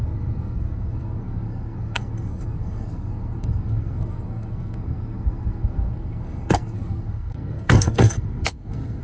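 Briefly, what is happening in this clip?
Steady low hum of a car cabin with the engine idling, broken by a few sharp clicks or knocks.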